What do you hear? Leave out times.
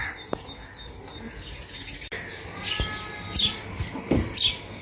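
Birds chirping: a quick run of high chirps.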